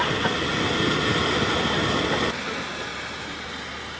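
Steady rumbling, crackling noise of a small fire burning along a cable or pipe on a wall, dropping in level about two and a half seconds in.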